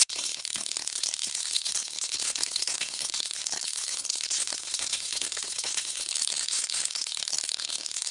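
Dense, continuous crackling made of rapid tiny clicks, hissy and bright, with a short dropout just after the start; it fades away at the end.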